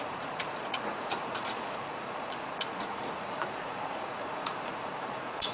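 Light, irregular metallic clicks and taps of a thin wire governor rod and spring being worked into the throttle bracket of a small engine, with one sharper click near the end.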